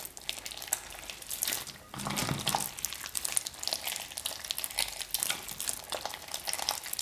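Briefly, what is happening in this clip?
Sticky slime mixed with clay and small beads being squeezed, stretched and folded by hand, giving a continuous run of wet squelches, pops and crackles.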